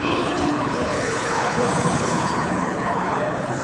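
Voices over a continuous, dense background drone that holds a steady level throughout.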